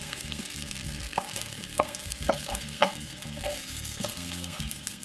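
Cheese omelette sizzling in a non-stick frying pan, with a plastic slotted spatula clicking and scraping against the pan a few times as the omelette is folded over.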